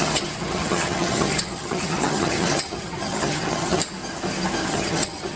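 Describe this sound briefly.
BAOPACK CB-VG42A vertical form-fill-seal pouch packing machine running.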